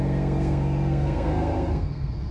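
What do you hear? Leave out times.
Supercharged Chevy square-body pickup's engine heard from inside the cab.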